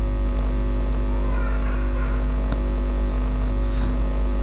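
Low steady electrical mains hum with a faint even hiss under it; no distinct event stands out.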